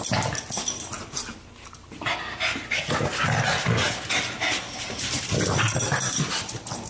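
Two dogs, a corgi and a Boston terrier, tussling over a tennis ball: panting and quick scuffling clicks, with low growls about three seconds in and again near the end.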